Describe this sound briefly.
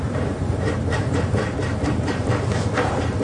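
Light metal clicking and clinking as a springer fork's steering-stem parts (bearing, dust cup and top hardware) are fitted together dry by hand at the frame neck.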